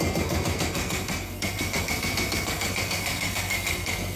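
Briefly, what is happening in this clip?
Excavator-mounted hydraulic breaker hammering a reinforced concrete roof slab.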